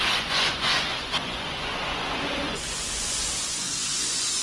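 Air-fed undercoating spray gun hissing as rubberized undercoating is misted on with the air pressure turned down, splattering droplets for a rough, factory-like texture. It goes in short rapid bursts, about four a second, for the first second and a half, then settles into a steady hiss.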